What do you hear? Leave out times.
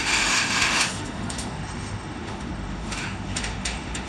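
Clicks and rattles from a stainless-steel balcony clothes-drying rack as its cord is pulled through the mechanism.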